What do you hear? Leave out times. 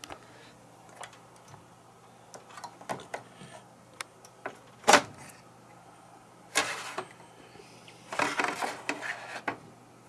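Handling noises on the back of an HP ProLiant ML350 G6 tower server: scattered clicks and knocks from the metal chassis and cables.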